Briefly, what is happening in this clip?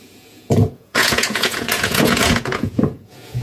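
Knife cutting garlic cloves on a wooden chopping board: scattered knocks and scrapes.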